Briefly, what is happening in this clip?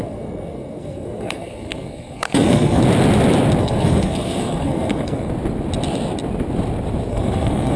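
Wind buffeting a GoPro's microphone, a steady low rumble.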